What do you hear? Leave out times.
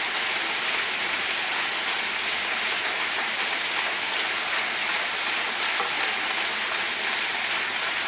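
Large audience applauding steadily in a big concert hall: a dense, even wash of clapping that holds at one level throughout.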